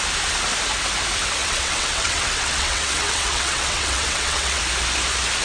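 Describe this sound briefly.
Steady rushing water noise, an even hiss with a low rumble underneath and no distinct events.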